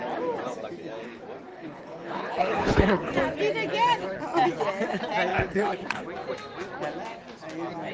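Several people talking at once in a large room, a mix of overlapping voices with no one voice leading. Two dull low bumps are heard, about two and a half seconds in and again past halfway.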